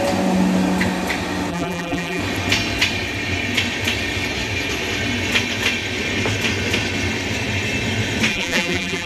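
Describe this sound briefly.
Indian Railways express train passing on electrified track.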